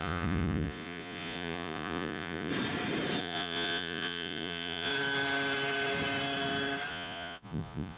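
A steady engine drone with several held tones that cuts off abruptly about seven seconds in, followed by wind gusting on the microphone.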